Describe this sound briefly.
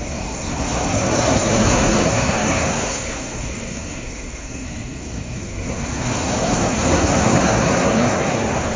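Surf on a sandy beach.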